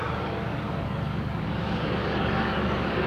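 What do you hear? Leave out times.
Police helicopter flying overhead.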